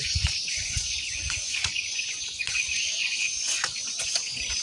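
Steady high-pitched insect chorus, with a few short sharp clicks scattered through.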